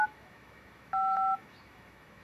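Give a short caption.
Phone keypad dialing tones: three two-tone beeps as number keys are pressed, the third held a little longer.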